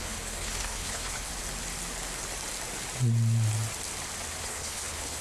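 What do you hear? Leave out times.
Steady, faint rain.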